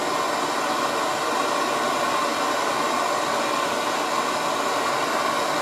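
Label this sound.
gas torch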